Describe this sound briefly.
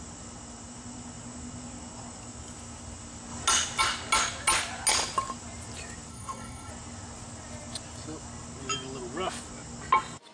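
A brick chisel struck with a hammer to split a salvaged brick into a half brick.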